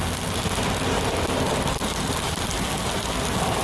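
Wood fire with a sheet of magnesium printing plate burning in it: a steady hiss with one sharp crackle about halfway through.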